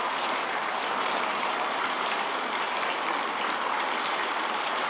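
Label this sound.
water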